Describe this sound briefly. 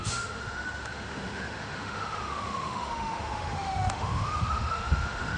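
Emergency-vehicle siren wailing.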